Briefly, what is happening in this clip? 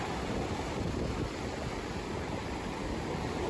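Small waves breaking and washing up onto a sandy beach, with wind buffeting the microphone.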